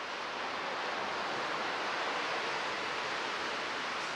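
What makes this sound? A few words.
ambient noise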